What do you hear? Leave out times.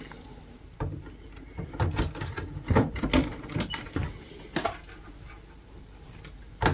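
Hands working power-supply cable connectors onto a motherboard inside a steel PC case: a run of soft clicks and knocks.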